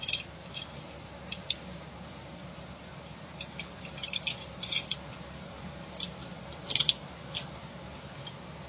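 Small metallic clicks and ticks of a metal-link watch bracelet being worked in a link-removal tool, coming irregularly, singly and in short clusters, the loudest cluster near the end. A low steady hum runs underneath.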